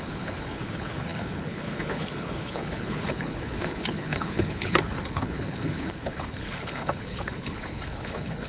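Wind buffeting the microphone over choppy sea water sloshing around a fishing kayak, with scattered sharp ticks and splashes.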